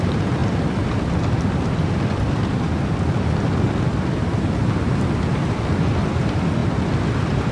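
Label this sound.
rain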